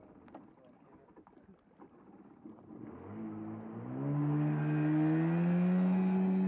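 Jet ski engine revving up about two and a half seconds in, climbing in pitch as the craft accelerates away, then running steadily at high revs.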